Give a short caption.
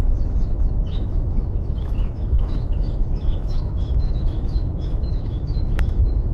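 Songbirds chirping, runs of short high notes throughout, over a steady low rumble.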